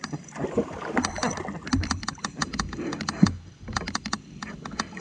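Rapid, irregular clicking from a baitcasting reel as a hooked bass is fought and reeled in, with low knocks and water sounds beneath.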